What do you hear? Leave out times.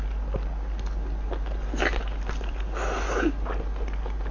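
Close-up eating sounds of a tender, sauce-coated blood sausage being bitten and chewed: soft wet mouth noises and small clicks, over a steady low hum.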